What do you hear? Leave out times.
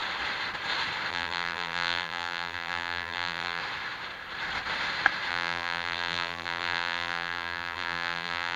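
Honda PCX scooter on the move.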